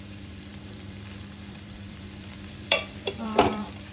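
Egg and vegetable stir-fry sizzling quietly in a nonstick frying pan, under a steady low hum. About three seconds in come three sharp knocks of a utensil against the pan as rice is tipped in, the last and loudest with a brief ring.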